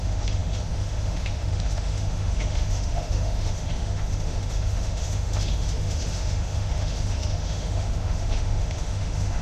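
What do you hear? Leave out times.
Pakoras deep-frying in hot oil in a kadhai: a steady sizzle with scattered small crackles and pops as the batter puffs up, over a steady low hum.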